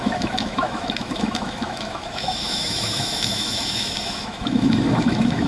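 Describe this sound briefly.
Scuba diver breathing through a regulator underwater.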